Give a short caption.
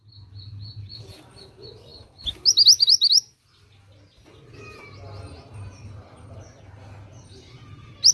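Female mantenan gunung (a minivet) calling.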